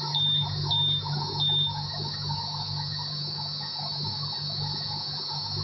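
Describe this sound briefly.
Prestige PIC 6.0 V2 induction cooktop running with a steady high-pitched whine over a low hum, while its touch-panel buttons give short beeps as they are pressed.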